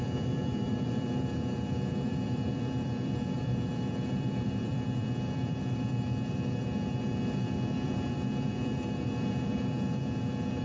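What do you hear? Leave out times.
Rolls-Royce AE 3007A1 turbofan of an Embraer EMB 145 running at takeoff and climb thrust, heard close to the engine. It is a loud, steady jet noise.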